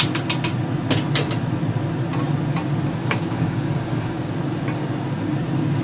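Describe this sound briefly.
Rice frying in a nonstick pan on a gas stove.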